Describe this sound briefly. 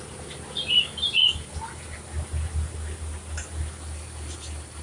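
Small birds chirping on and off.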